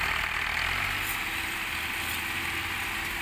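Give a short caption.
Several farm tractors' diesel engines running hard together, towing a heavily overloaded trailer through loose sand.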